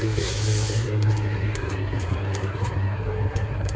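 A steady low hum with a few faint ticks, and no engine cranking: the fire truck's starter does not turn over when the key is tried, because the battery master disconnect is still off.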